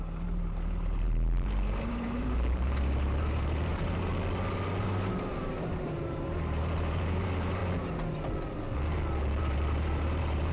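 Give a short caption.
Fiatagri 100-90 tractor's diesel engine heard from inside the cab while driving on the road.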